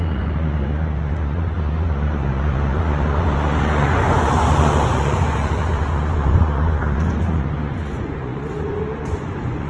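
Road traffic on the Interstate 70 overpass overhead and the street beside it: a steady low rumble, with one vehicle growing louder and passing about halfway through.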